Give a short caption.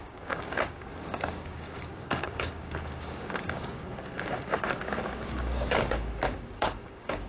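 Tangled cables and small plastic and metal connector tips rustling and clicking as a hand rummages through a box of leads.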